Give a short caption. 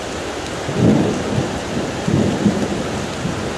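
Heavy rain falling steadily.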